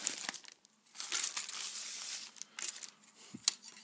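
Clear plastic bag crinkling and rustling as a kit part is handled in it, with a short pause about a second in and a few sharp clicks later on.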